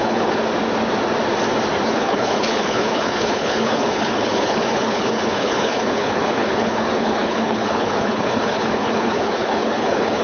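Boeing 737 flight-deck noise in flight: a steady rush of air with a constant low hum, heard inside the cockpit.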